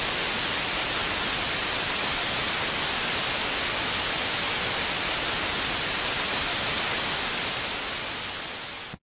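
Loud, steady hiss of white-noise static, like an untuned television. It starts abruptly, fades over its last second or so, and cuts off suddenly about eight and a half seconds in.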